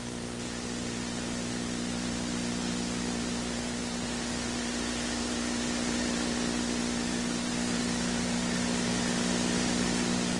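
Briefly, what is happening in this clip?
Steady hiss with a low, even electrical hum and no other sound: the noise floor of a stretch of film that has no sound recorded on it.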